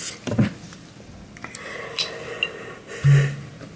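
A breathy exhale of smoke, followed by faint handling noises: a soft knock about half a second in and a sharp click about two seconds in. Another short breath with a brief low hum follows near the end.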